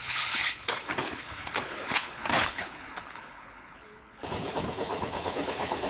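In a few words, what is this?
vehicle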